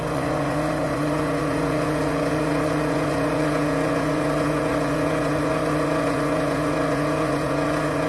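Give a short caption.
A few clicks and knocks.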